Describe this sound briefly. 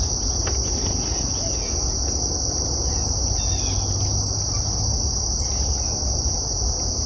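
Steady, high-pitched insect chorus, cricket-like, running without a break, over a low rumble.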